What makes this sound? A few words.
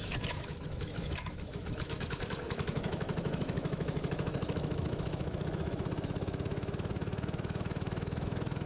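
mini bike engine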